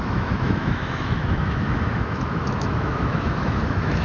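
Distant Tupolev Tu-154M climbing away after takeoff, its three Soloviev D-30KU-154 turbofans heard as a steady low rumble. The sound cuts off suddenly near the end.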